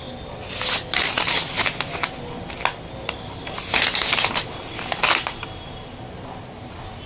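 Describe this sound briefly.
A folded paper instruction leaflet being unfolded and handled.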